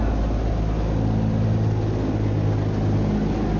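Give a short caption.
A loud, steady engine drone with a few low humming tones held at an even pitch.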